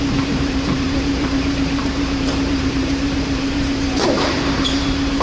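Tennis ball struck hard on an indoor hard court: a sharp hit about four seconds in, most likely the serve, and another about a second later, with a brief shoe squeak between, over the steady hum of the hall's ventilation.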